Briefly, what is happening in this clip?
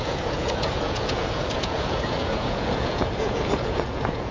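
Garden-scale model train rolling past on its track, its wheels clicking steadily as the locomotive and cars go by.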